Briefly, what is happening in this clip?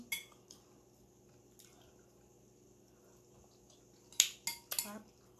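Metal spoon and fork clinking and scraping against a ceramic plate and mussel shells while eating.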